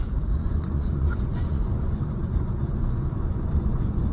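Steady low rumble of a car driving, engine and tyre noise heard from inside the cabin through a dashcam, with a few faint clicks in the first second or so.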